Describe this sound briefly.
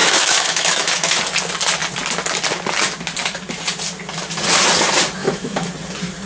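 Crinkling and crunching of a plastic bag of pistachios being handled, with the nuts rattling inside, in three irregular bursts of clicky noise.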